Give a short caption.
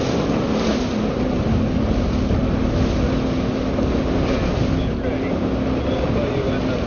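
A motorboat engine running steadily with a low hum, under wind buffeting the microphone and the wash of choppy water.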